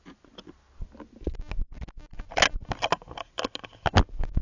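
Loud rubbing, scratching and knocking on a hand-held phone's microphone as it is carried, with low rumbles like wind buffeting, starting about a second in.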